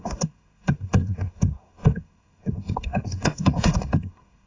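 Typing on a computer keyboard: quick keystrokes in short bursts, stopping about three and a half seconds in.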